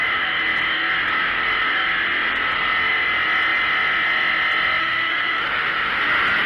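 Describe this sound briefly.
Race car's engine heard from inside the stripped cockpit, running loud and hard, its pitch rising and falling as the driver accelerates and lifts around the track, with the whole cabin full of steady mechanical and road noise.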